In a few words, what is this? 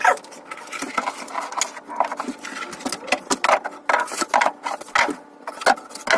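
handling noise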